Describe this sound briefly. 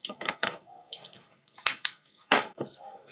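Close-miked eating sounds: a man chewing and sucking fish off the bone, with a string of sharp, wet mouth smacks and clicks at uneven intervals.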